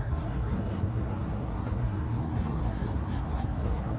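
Crickets chirping in a steady, continuous high-pitched chorus.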